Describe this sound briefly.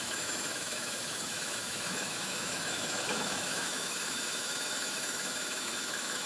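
Antique seed packing machine running on its electric motor: a steady mechanical rushing noise with a faint high whine.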